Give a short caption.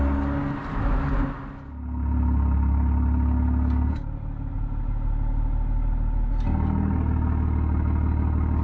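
Exhaust of a BMW B58 turbocharged inline-six with a catless downpipe and M Performance exhaust, valves closed, running at light throttle with a steady, even drone.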